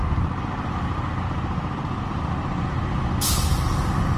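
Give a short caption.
Shantui DH17C2 bulldozer's diesel engine running under load as it pushes dirt.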